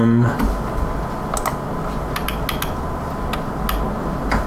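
A man's voice holds a level hum for just under a second at the start, then come a dozen or so sharp, irregular clicks from working a computer.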